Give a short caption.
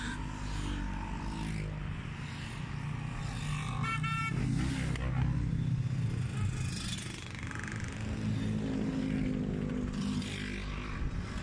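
A procession of motor scooters and motorcycles riding past one after another, their engines rising and falling in pitch as each goes by.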